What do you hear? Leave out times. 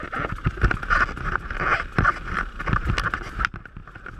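Dirt bike engine running under a constantly changing throttle on rough singletrack, the note rising and falling, with knocks and rattles from the bike bouncing over the trail.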